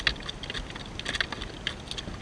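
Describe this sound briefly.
A landed trout thrashing on a plastic kayak deck: a long run of quick, irregular taps and clatters.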